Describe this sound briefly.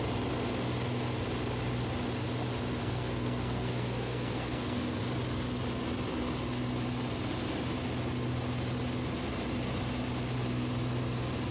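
Light propeller aircraft's engine and propeller droning steadily in cruise, heard from inside the cockpit, with a constant low hum and rushing air noise.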